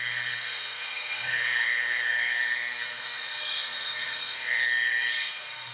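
DeWalt rotary polisher with a wool buffing pad running on a painted car hood, its motor whining steadily with the level rising and falling as the pad is worked over the paint. It is buffing out 2000-grit wet-sanding marks.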